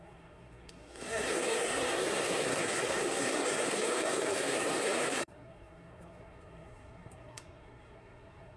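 An electric blower of the hair-dryer kind starts about one and a half seconds in with a steady rush of air and cuts off abruptly about five and a half seconds in.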